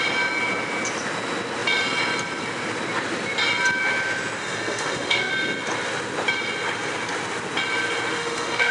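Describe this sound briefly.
Passenger train car rolling slowly over jointed track.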